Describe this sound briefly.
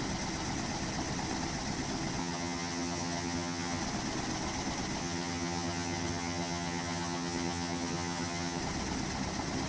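Kaman K-MAX helicopter running on the ground before liftoff, its turboshaft engine and intermeshing twin rotors turning at a steady idle. The sound is a loud, even drone that holds the same pitch and level throughout.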